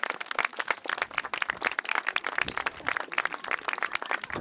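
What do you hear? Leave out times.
Small audience applauding.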